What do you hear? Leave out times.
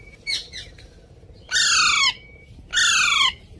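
Psittacula parakeets calling: a quick chattering run of about eight short notes.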